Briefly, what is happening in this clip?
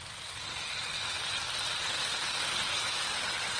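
Crabs and garlic stir-frying in a wok: a utensil scrapes and knocks against the pan over a low sizzle.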